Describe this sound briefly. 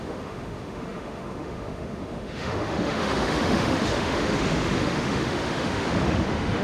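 Sea surf breaking and washing up a sandy beach, with wind buffeting the microphone.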